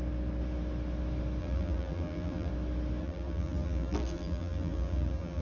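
Kubota 080 excavator's diesel engine running at a steady speed, with a sharp clink about four seconds in and a lighter one near the end.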